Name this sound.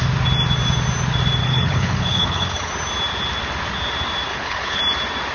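truck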